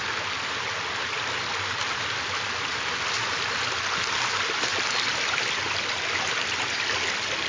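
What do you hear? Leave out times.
Shallow stream running over rocks.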